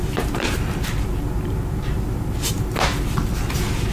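Basketball trading cards being flipped through in gloved hands: a few short sharp card clicks, two within the first second and the loudest about three seconds in.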